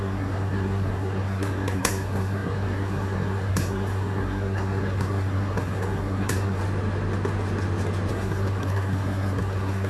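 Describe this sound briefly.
A steady low hum throughout, with a few light, sharp clicks of a metal spatula against the cake board and turntable while buttercream is spread.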